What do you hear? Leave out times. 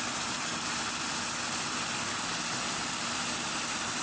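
Paddle wheel aerator running steadily in a pond: a constant motor hum under the even rush of its paddles churning and splashing the water.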